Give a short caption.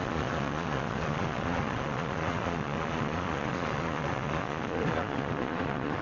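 Airbus A320 passenger cabin in flight: the steady rush of engine and airflow noise, constant throughout.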